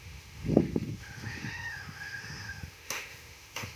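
A rooster crowing once, a drawn-out call of about a second and a half. It follows a low thump near the start, and two sharp clicks come near the end.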